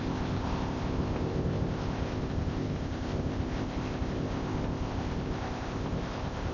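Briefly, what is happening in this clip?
Kawasaki ZRX1100 motorcycle on the move: wind buffets the camera microphone over the inline-four engine's running note.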